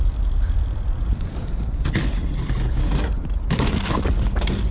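Steady low rumble of a BMX bike rolling on asphalt. About four seconds in there is a clatter of knocks as the rider falls forward off the bike and hits the ground.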